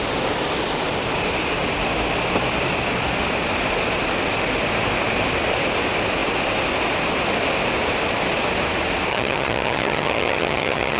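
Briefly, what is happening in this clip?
Heavy rain pouring steadily onto roofs and trees, a dense, even hiss.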